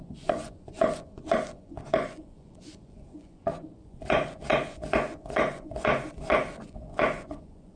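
Kitchen knife chopping native squash (calabacita criolla) on a wooden cutting board: sharp chops about two a second, a pause of about a second and a half, then a quicker run of about nine chops that stops near the end.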